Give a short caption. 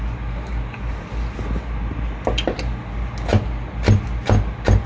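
Folding knife (Mikihisa double-bevel moroha) dicing jalapeño strips on a cutting board.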